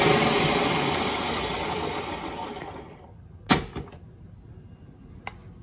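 Ninja Professional 1500-watt blender's motor winding down after being switched off, its whir fading away over about three seconds. Then two plastic clunks as the pitcher is lifted off the base, and a faint click.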